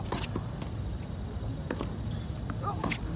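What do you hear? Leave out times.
Tennis rally from the baseline: sharp pops of racket strings hitting the ball.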